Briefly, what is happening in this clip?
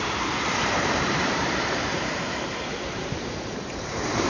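Sea waves breaking and washing up a pebble beach.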